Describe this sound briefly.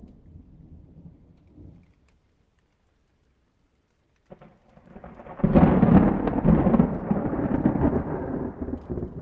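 Thunder.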